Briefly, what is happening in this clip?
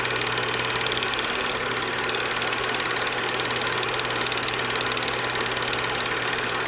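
A steady, fast, even machine-like pulsing with a low hum underneath.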